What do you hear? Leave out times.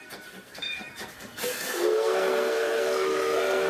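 Henschel steam tank locomotive's whistle blown in four blasts, long, long, short, long: the grade-crossing signal. A rapid metallic ringing and clanking runs before and after the whistle.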